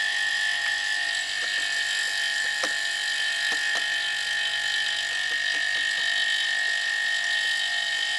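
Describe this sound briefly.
Two refrigerator compressors used as an air compressor running steadily while charging an air tank: a constant hum with a high whine.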